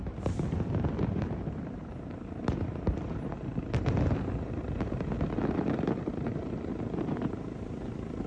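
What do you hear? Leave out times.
Fireworks going off in a large display.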